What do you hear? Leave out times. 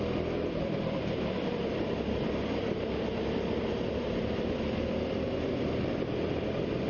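Go-kart engines running hard on a lap, the pitch rising and falling again and again as the kart accelerates out of corners and eases off into them.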